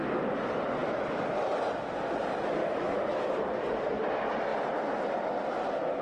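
Peugeot 208 electric ice-racing car drifting through a turn on the snowy ice track: a steady rushing noise of tyres scrabbling on ice and snow spraying.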